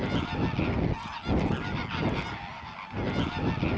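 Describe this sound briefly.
A large flock of greater flamingos honking, a dense unbroken chorus of many overlapping calls.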